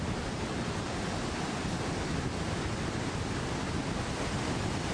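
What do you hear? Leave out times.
Steady rush of ocean surf and wind, an unbroken wash of noise.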